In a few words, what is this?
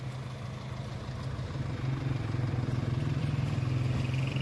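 truck engine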